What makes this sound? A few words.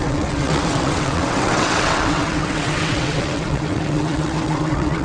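sea waves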